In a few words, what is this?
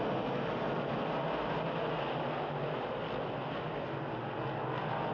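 race car engines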